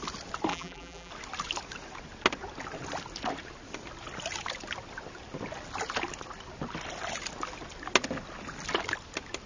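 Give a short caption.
Paddling a folding kayak.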